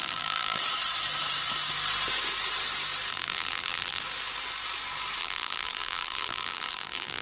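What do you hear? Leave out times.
Steel screws rattling and clattering continuously on the vibrating feed trays of a screw-weighing packing machine, under a low hum.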